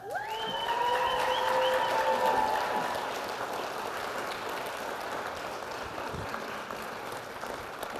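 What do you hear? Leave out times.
Congregation applauding.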